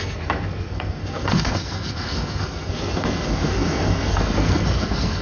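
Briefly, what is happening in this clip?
Scattered light clicks, taps and rustles of things being handled.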